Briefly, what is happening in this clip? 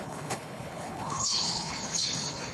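Baby macaque giving distress screams: a series of about six shrill, high-pitched squeals, the last cut off abruptly.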